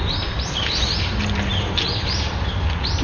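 Small songbirds calling: a quick, steady run of short, high, arched chirps, several a second, over a low background rumble.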